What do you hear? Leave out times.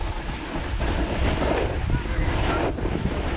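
Snowboard sliding and scraping over packed snow, swelling and fading with each turn, with wind buffeting the camera microphone.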